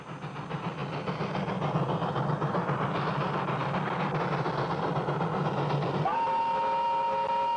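Steam locomotive running, its hissing steam and running noise building over several seconds. Near the end its steam whistle blows one long steady blast of about two seconds, which cuts off abruptly.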